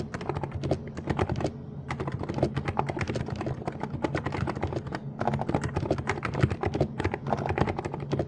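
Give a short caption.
Continuous fast typing on a Niz Plum Micro84 keyboard with stock 35 g Niz electro-capacitive (Topre-like) switches: an unbroken run of keystrokes at an even pace.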